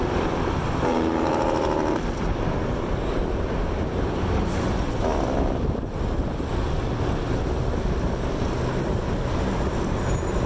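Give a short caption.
Cabover semi truck's diesel engine through tall straight exhaust stacks, its Jake brake (engine brake) barking out in several bursts over a steady rumble.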